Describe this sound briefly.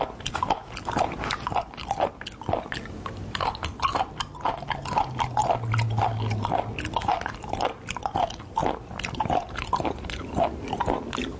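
Close-miked chewing of raw spoon worm (gaebul) slices.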